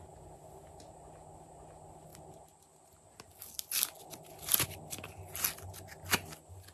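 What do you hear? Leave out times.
Hands tearing soft clay out of a plastic palette tray and pressing it onto slime: irregular crunches, snaps and crackles.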